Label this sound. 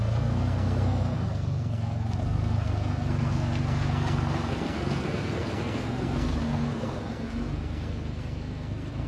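vehicle engine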